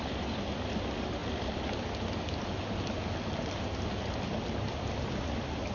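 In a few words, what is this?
rain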